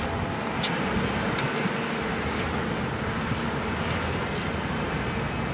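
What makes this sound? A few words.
reversing alarm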